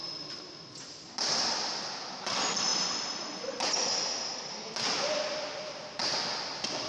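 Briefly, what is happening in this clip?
Badminton rally.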